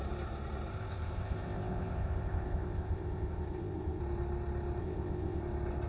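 Skid steer loader's engine brought up to speed, with a sudden rise in level at the start, then running steadily with a constant whine over the engine note as the loader moves forward on the trailer.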